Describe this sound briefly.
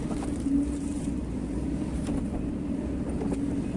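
Hyundai hydraulic excavator running steadily under load while the bucket works through brush, heard from the operator's cab: a constant engine drone with a steady hum that swells now and then, plus scattered clicks and crackles and brief swells of hiss.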